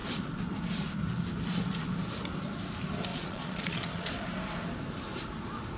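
A dog moving about on grass on its leash: soft rustling with scattered light clicks.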